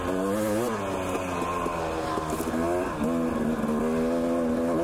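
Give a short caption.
Husqvarna TE250 two-stroke dirt bike engine under way, revving up and down over and over as the throttle is worked.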